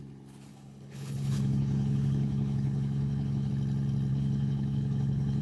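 1992 Jeep Cherokee XJ exhaust at the tailpipe, running steadily with no catalytic converter fitted. It grows much louder about a second in. The even, steady running is what the Jeep is supposed to sound like.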